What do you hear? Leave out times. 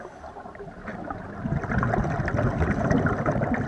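Scuba diver breathing through a regulator underwater.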